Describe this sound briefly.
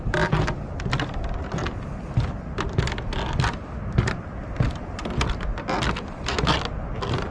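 Footsteps on a wooden boardwalk.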